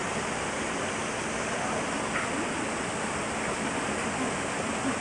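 Steady, even rush of running water, with no break or change.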